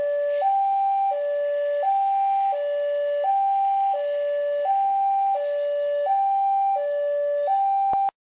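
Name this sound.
siren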